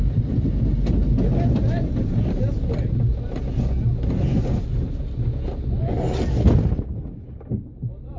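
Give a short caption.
Off-road vehicle's engine running at low revs while crawling over rocks, with scattered knocks in the later part.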